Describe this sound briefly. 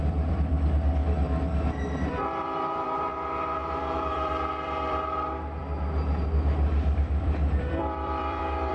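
EMD GP35 and GP7 diesel locomotives hauling a passenger train.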